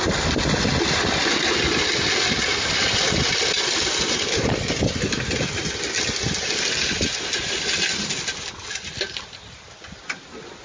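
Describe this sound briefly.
Kubota tractor's diesel engine working under load while pulling a disc plough through dry soil, with irregular knocks and rattles.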